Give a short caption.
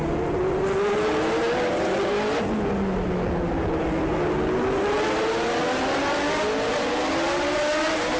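Onboard sound of a 1974 Hesketh 308 Formula One car's Cosworth DFV V8 at racing speed, the revs climbing under acceleration and falling through gear changes and braking, again and again through the tight corners.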